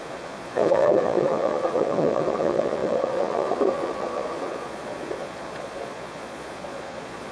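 Scuba exhalation bubbles from a diver's regulator, heard underwater. A burst of bubbling starts about half a second in and tails off over the next few seconds, leaving a low steady hiss.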